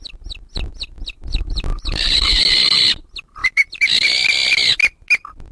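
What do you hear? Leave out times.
Booted eagles calling at the nest.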